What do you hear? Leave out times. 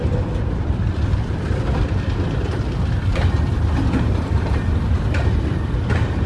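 Freight train's coal wagons rolling past close by: a steady low rumble of wheels on rail, with frequent irregular clicks and clatter.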